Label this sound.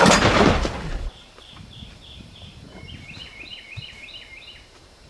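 footsteps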